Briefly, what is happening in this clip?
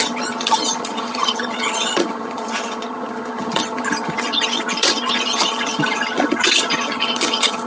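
Food packages and containers being handled and taken out of a kitchen pantry cabinet: scattered light knocks, taps and crinkles.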